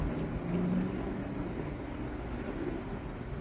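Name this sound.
wind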